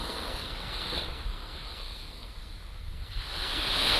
Jinning Township, Kinmen County - sound of the waves
sound of the waves
金門縣 (Kinmen), 福建省, Mainland - Taiwan Border